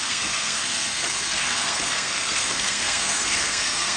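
Chicken curry sizzling steadily in an aluminium pot on a gas hob while it is stirred with a wooden spatula.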